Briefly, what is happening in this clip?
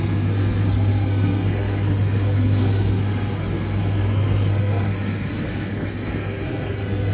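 Steady mechanical hum and whine of airport ramp machinery around a parked Boeing 787-8, its engines not turning.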